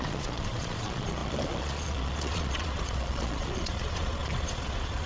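A steady low engine hum, like a vehicle idling, under light metallic clicks and clinks from chain crampons being stretched over hiking boots.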